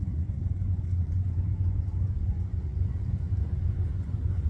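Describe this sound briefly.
Classic cars and hot rods cruising past at low speed, their engines running with a steady, deep rumble.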